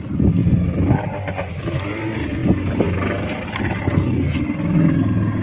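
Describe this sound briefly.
Fishing boat's engine running steadily.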